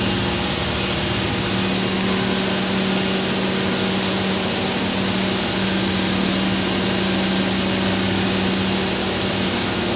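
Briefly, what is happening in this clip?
Steady hum and fan-like whir of running equipment in an electrical panel room, with a constant low tone under an even rushing noise.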